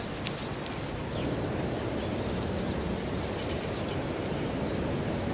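Outdoor wind noise on the microphone, steady throughout, with a few faint bird chirps near the middle.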